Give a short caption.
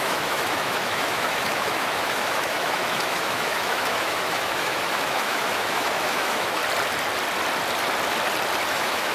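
Shallow river running over and around rocks: a steady rushing of water.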